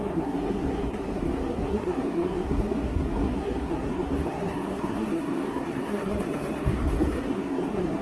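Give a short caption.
Shallow creek water running and swishing as a plastic gold pan is dipped and swirled in it to wash gravel. The sound is a steady water noise with a few faint clicks.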